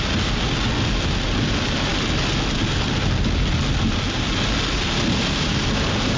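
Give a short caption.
Heavy thunderstorm rain falling steadily, with a continuous low rumble underneath.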